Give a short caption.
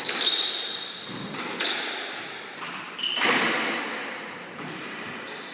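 Squash rally.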